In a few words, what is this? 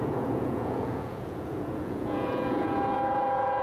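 train horn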